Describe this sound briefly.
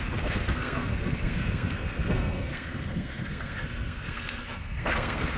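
Hardtail mountain bike ridden over a rough dirt trail: tyres rolling and the bike rattling over bumps, with wind buffeting the microphone.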